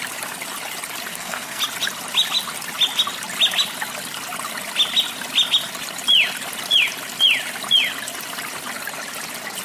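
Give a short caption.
Steady trickling of running water, with a small songbird chirping over it in several runs of short, quick notes.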